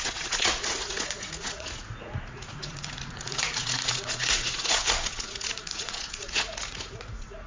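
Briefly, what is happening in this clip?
Foil wrappers of trading-card packs crinkling and tearing as they are opened by hand, in repeated bursts with quieter stretches between.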